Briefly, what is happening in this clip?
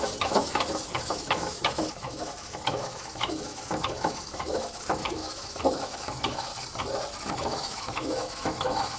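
Petoi Bittle robot dog walking on a wooden tabletop: its small servo motors whir and buzz while its plastic feet tap rapidly on the boards, a dense, fast clatter of ticks.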